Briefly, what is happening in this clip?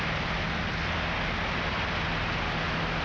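Cessna 140A's light-aircraft engine and propeller running at a steady speed, a loud unchanging drone with a rushing noise over it. The engine has a newly installed cylinder that is being broken in.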